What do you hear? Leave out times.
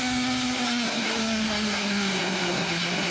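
Turbocharged Cummins diesel in a Dodge Ram pulling truck running flat out while dragging a weight sled.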